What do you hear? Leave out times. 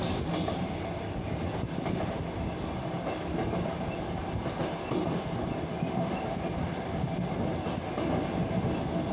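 Passenger train running along the line, heard from aboard: a steady rumble of wheels on rail with occasional clicks over the rail joints.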